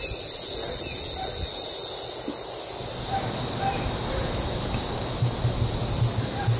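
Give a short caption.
Steady high chirring of insects, with a few faint short bird calls.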